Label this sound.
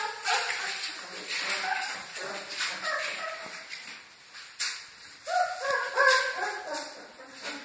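puppy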